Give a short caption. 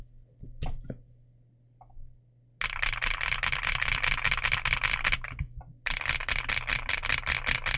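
A KiiBOOM Loop65 mechanical keyboard with KiiBOOM Matcha Latte linear switches and dye-sub PBT Cherry-profile keycaps being typed on. Short clusters of keystrokes come first.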